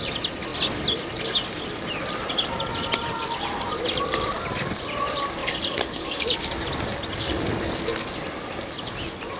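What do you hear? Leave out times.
Flock of European goldfinches, with some greenfinches, calling while feeding: many short, high calls overlapping throughout, and a few sharp clicks.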